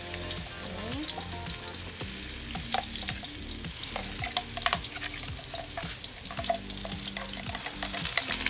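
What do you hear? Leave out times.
Blended spice paste sizzling as it is sautéed in hot oil in a wok, stirred with a wooden spatula that scrapes and taps the pan now and then.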